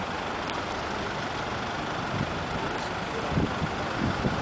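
Road traffic: minibuses and a pickup truck driving past, a steady wash of engine and tyre noise. A few short low thumps come near the end.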